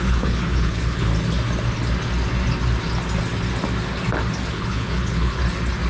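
Basset hounds chewing and licking at treats: close, wet mouth sounds, with one sharp click a little under four and a half seconds in.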